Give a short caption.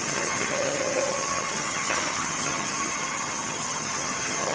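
Gantry drilling machine running steadily as its spindles drill steel plate under coolant spray, a continuous high-pitched whine over a broad machine-shop noise.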